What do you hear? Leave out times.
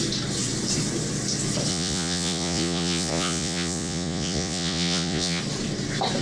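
Eating and dish sounds at a shared meal: hands picking at food on plates.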